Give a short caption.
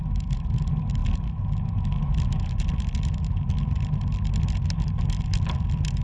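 Wind buffeting the microphone of an action camera on a moving road bicycle, a steady low rumble mixed with tyre and road noise. Scattered clicks and rattles come from the bike, and a faint steady whine runs underneath.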